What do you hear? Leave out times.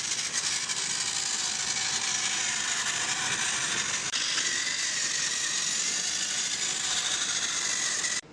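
Battery-powered Trackmaster toy tram's small electric motor and plastic gears whirring steadily as it runs along the plastic track, the pitch wavering slightly now and then.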